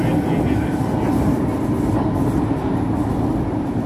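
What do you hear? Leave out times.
Singapore MRT train in motion, heard from on board: a steady rumble of wheels and running noise.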